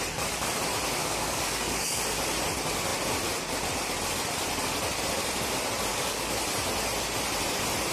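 A string of firecrackers going off in a dense, continuous crackle that starts abruptly and cuts off suddenly.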